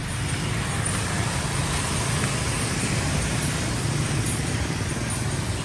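Busy street traffic made up mostly of motor scooters and motorbikes running and riding past: a steady mix of small engines and road noise.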